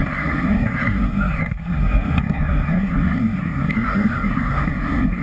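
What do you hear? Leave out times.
Polaris snocross race snowmobile's two-stroke engine, heard from on board, revving up and falling back again and again as the sled rides the track.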